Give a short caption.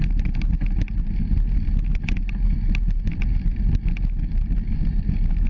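Bicycle rolling along a rough dirt forest path: a steady low rumble with constant small knocks and rattles over the bumps.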